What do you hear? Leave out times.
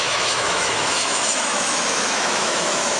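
Boeing 737-700's CFM56-7B turbofan engines on final approach, passing low overhead.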